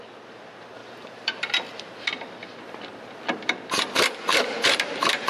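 Ratchet wrench tightening the sweeper's lift link bolt: a few scattered clicks, then a quick run of about nine sharp clicks, roughly four a second, in the second half.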